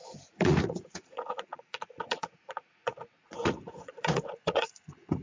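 Handling noise from a laptop being carried and moved: a loud thump about half a second in, then a run of irregular knocks and clicks.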